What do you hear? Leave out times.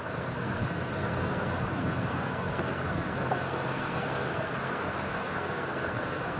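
Steady outdoor street ambience.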